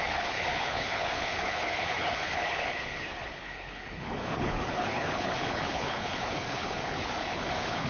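LNER Azuma high-speed train passing at speed: a loud steady rush of wheels and air with a high hum over it. The sound dips about three and a half seconds in, then swells again as a train passes close by.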